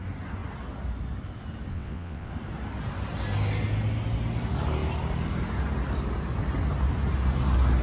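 City road traffic: car and truck engines running close by, a low rumble that grows louder about halfway through.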